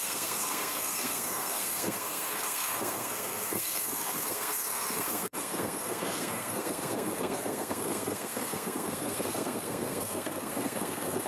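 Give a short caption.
Jet airliner engines running with a steady, loud noise.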